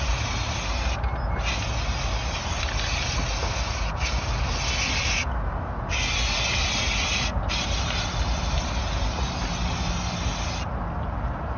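Aerosol spray paint can spraying in several long hissing bursts with brief pauses between them, stopping about a second before the end.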